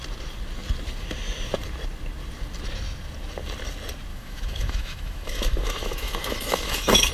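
Grey nylon bag rustling and scraping on cardboard as it is picked up and handled, with faint clicks of the metal mounting hardware inside that grow busier toward the end.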